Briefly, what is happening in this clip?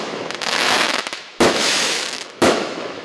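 Russkaya Pirotekhnika RS7079 'Novogodnyaya belochka' firework cake of 19 one-point-one-inch shots firing in quick succession.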